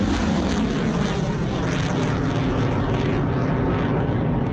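Rocket motors of surface-to-air missiles at launch: a loud, steady rushing rumble that begins to fade near the end.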